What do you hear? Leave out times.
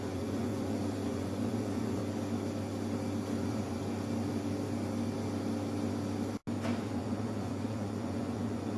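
Steady mechanical hum of kitchen equipment.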